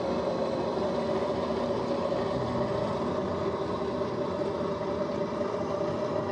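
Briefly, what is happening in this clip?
CrossRC BC8 Mammoth 8x8 radio-controlled crawler truck running steadily as it crawls over rock: a constant mechanical hum whose pitch wavers slowly.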